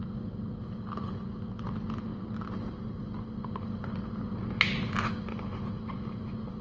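Folded origami paper rustling and crinkling under the fingers as the paper boat's folds are pulled open, with small scattered crackles and one sharper crackle of the paper about five seconds in.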